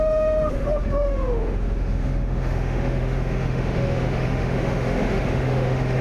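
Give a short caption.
Piston engine and propeller of a light high-wing plane, heard from inside the cabin as it rolls on the runway.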